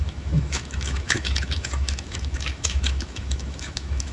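Kittens eating from dishes: faint, irregular small clicks and smacks of chewing, several a second.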